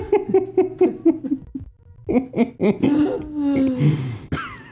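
People laughing: a run of quick, evenly pulsed laughs that breaks off about two seconds in, followed by more giggling and breathy laughter.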